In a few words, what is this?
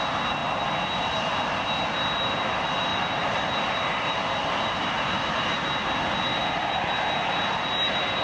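jet engine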